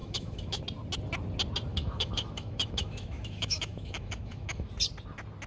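Egret nestlings begging at the nest: a rapid, irregular chatter of short high clicking calls, about six or seven a second, with two louder rasping squawks a little past the middle.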